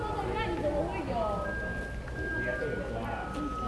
In the square in front of the station, Small village, Traffic Sound, Many people gathered in the evening outside the station square
Zoom H2n MS +XY
Taitung County, Taiwan, 5 September 2014